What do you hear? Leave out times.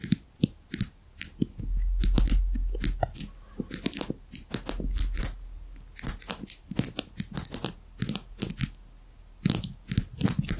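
Long fingernails tapping and clicking on a plastic glue stick held close to the microphone.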